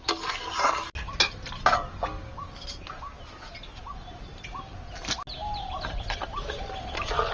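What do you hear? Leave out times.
Spatula stirring and scraping around a steel kadai of melting sugarcane jaggery, with metal clinks and several sharp knocks.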